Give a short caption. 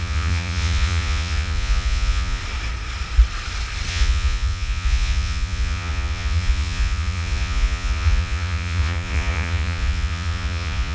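Kiteboard planing across choppy lake water: steady hiss of spray and chop under heavy wind rumble on the action camera's microphone, with a few sharp thumps as the board hits the chop.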